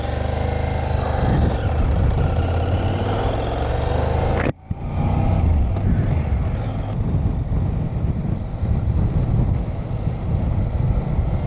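CFMOTO Ibex 800T's 799 cc parallel-twin engine running under way at road speed, with wind rushing past. About four and a half seconds in, the sound cuts off for a moment and then resumes.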